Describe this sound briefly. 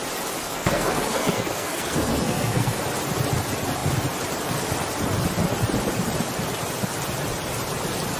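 Steady heavy rain in a thunderstorm.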